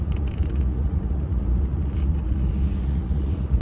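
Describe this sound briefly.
Car cabin noise while driving: a steady low road-and-engine rumble.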